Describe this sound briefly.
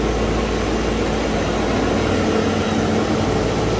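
Bobcat S750 skid-steer loader's diesel engine running steadily.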